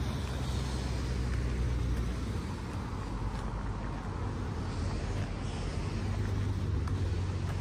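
Road traffic: cars passing, a low rumble that swells and fades twice over a steady background hiss.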